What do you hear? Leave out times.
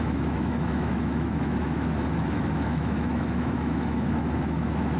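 Steady cabin noise of an Airbus airliner in flight, the low drone of its jet engines and rushing air heard from a window seat over the wing.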